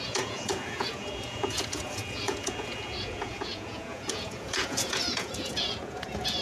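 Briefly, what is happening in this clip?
Soft wing flaps as a pet cockatiel flutters about.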